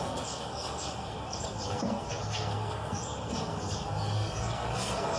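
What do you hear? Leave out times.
Small birds chirping in quick short notes.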